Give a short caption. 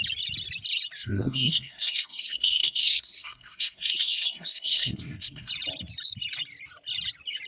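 Budgerigars chattering and warbling without a break: a dense run of short, high chirps and squeaky notes.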